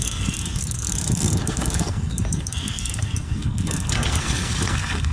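Fishing reel being cranked, winding in line with a fast clicking whirr, under a steady low rumble.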